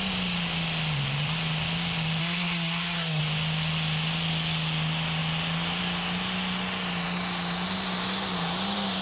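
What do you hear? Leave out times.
Limited Pro Stock diesel pulling tractor at full throttle under load, dragging the weight sled.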